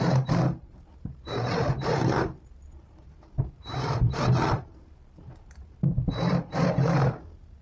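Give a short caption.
Cordless drill driving screws into particleboard furniture panels.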